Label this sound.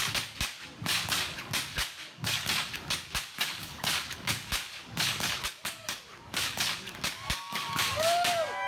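whip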